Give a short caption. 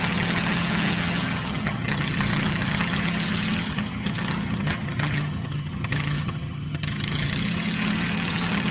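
Harley-Davidson VFD 1200cc V-twin engine driving a Dolmar Type C two-man chainsaw through a fir trunk, running steadily under cutting load.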